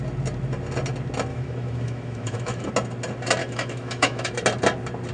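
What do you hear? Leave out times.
Microwave oven running with a steady hum while golf balls heat inside.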